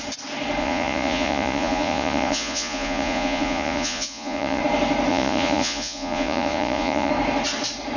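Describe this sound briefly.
A steady machine hum holding the same pitch throughout.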